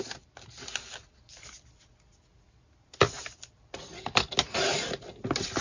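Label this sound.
paper trimmer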